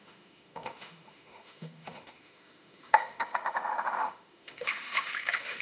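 Faucet water splashing into a stainless steel sink and over a small dog's wet fur as it is washed by hand. It comes in two bursts, starting suddenly about two and a half seconds in and again about four and a half seconds in.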